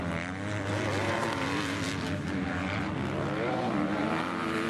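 Motocross motorcycle engines revving, their pitch rising and falling over and over with throttle and gear changes.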